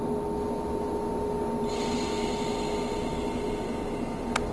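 Electric multiple unit standing at the platform, its electrical equipment humming with several steady tones over a low rumble. A hiss joins about one and a half seconds in, and there is a single sharp click near the end.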